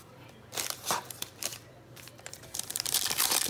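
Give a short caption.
Foil wrapper of a basketball trading-card pack handled with a few light rustles.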